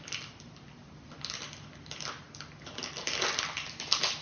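Small plastic packaging crinkling and rustling in hands as a blind-packed Doorables figure is unwrapped, in short irregular spells.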